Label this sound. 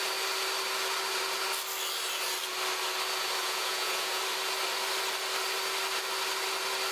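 table saw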